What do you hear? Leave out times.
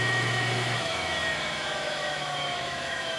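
Deckel SO cutter grinder's wheel motor and spindle running with a steady hum and whine.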